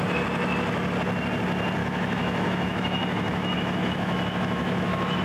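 Steady engine and road drone of a moving motor vehicle, heard from inside, with a strong low hum that holds even throughout.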